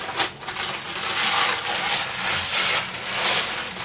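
Thin plastic film rustling and crinkling as it is handled and spread over a sheet of puff pastry, a continuous rustle loudest in the middle.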